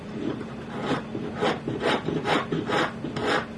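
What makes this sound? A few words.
hand file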